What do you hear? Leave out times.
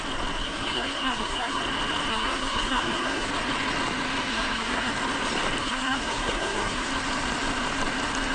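Traxxas TRX-4 Sport RC crawler's sensored brushless motor and geared drivetrain whining as it creeps over wet rock, the pitch rising and falling with the throttle.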